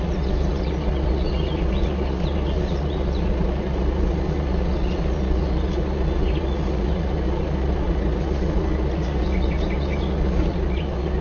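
Peugeot 2008's engine running steadily, heard as an even, unchanging low hum.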